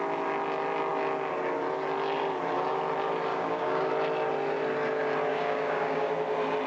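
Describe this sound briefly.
Racing powerboat engines running flat out as the boats speed past, a steady loud drone of several engine notes.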